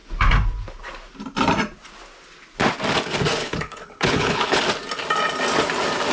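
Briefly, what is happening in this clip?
Popped popcorn poured from a foil-covered pot into a stainless steel bowl: a dense, continuous rustling clatter with foil crinkling.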